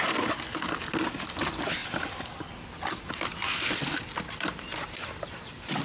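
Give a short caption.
Cardboard boxes and styrofoam packing being unpacked by hand: foam sliding and scraping against cardboard.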